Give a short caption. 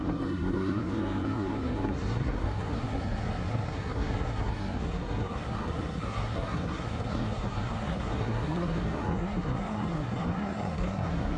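A road vehicle's engine under way.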